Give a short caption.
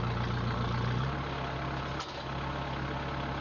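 Kubota tractor's diesel engine running steadily while it powers a hydraulic crane arm lifting and emptying a loaded net bag.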